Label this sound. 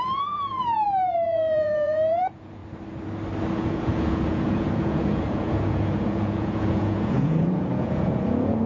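motorboat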